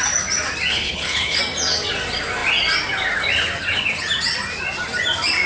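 Several caged white-rumped shamas (murai batu) singing at once in competition: many varied whistled phrases rising and falling, overlapping without a break.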